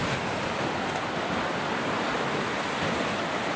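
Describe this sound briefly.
Small ocean waves breaking and washing up a sandy beach, foam spreading and hissing in a steady rush of surf.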